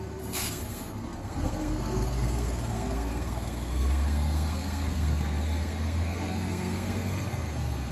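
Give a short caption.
Rear-loader garbage truck's compactor cycling: hydraulics whining steadily as the packer crushes hard waste in the hopper.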